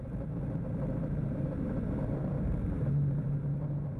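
Steady drone of aircraft engines in flight, with a low hum running under a wash of noise. It fades in at the start and grows slightly stronger in the last second.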